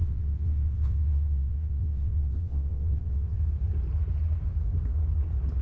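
Steady low rumble on the microphone of a camera mounted on a moving power wheelchair, with a few faint knocks.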